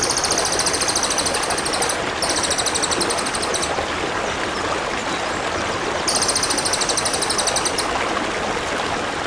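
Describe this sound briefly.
Steady rush of flowing water.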